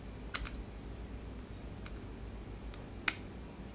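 Small metal clicks as a pointed tool pushes a plate into a Colt Mustang pistol slide, ending in one sharp, ringing metallic click about three seconds in as the plate goes home.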